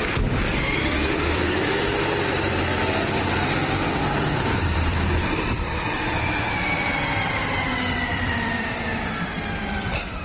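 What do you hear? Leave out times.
Peterbilt 320 garbage truck with its CNG engine running while its McNeilus ZR automated arm lifts and empties a curbside cart. A hydraulic whine rises and falls in pitch over the engine.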